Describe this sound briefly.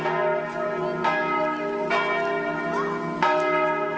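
Swinging church bells from a five-bell ring tuned in a diatonic scale of E-flat, struck in an overlapping series of strokes, each left ringing over a continuous low hum from the earlier strokes.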